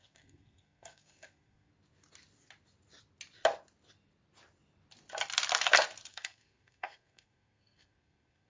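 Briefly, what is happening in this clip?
Hands handling a thin plastic plant pot and pressing potting soil.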